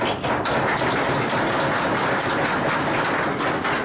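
Audience applauding: a dense patter of many hands clapping starts abruptly and keeps on at a steady loud level.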